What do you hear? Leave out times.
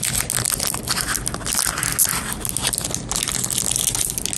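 Foil wrapper of a Pokémon TCG booster pack being torn open and crinkled by hand: a dense run of sharp crackles and rips.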